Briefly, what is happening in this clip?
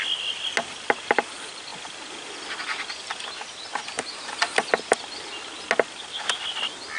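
Hen duck quacking in series.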